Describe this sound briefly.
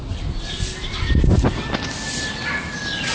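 Outdoor ambience picked up by a phone's microphone during video recording: birds chirping and scattered clicks.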